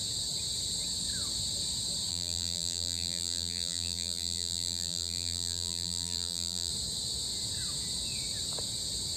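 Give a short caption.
A steady, high-pitched chorus of insects that keeps up without a break, with a few faint short chirps scattered through it over a low background rumble.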